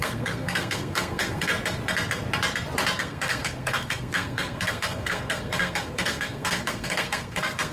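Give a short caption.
Taka tak.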